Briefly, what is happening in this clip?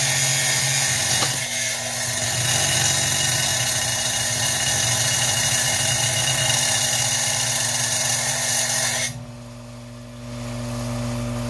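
Stained glass ring saw running with a steady motor hum.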